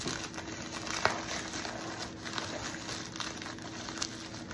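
Plastic poly mailer crinkling and rustling as it is pulled and torn open by hand, with irregular small crackles and a couple of sharper snaps.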